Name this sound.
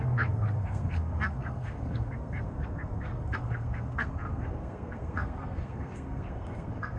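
duck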